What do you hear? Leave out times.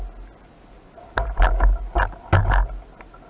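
Irregular sharp clicks and knocks, heard underwater, from a speargun and a spearfisher's gear being handled close to the camera: about a dozen, some in quick pairs.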